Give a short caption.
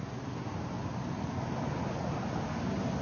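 Steady low rumbling background noise that grows slowly louder, with no clear animal calls.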